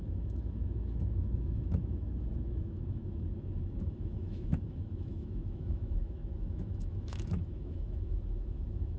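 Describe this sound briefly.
A car driving on a wet road, heard from inside the cabin: steady low road rumble and tyre noise.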